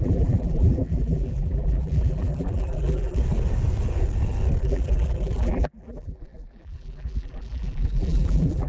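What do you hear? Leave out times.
Mountain bike riding fast down a loose dirt and sand trail: wind buffeting the camera microphone over the rumble and rattle of the tyres and bike on the rough ground.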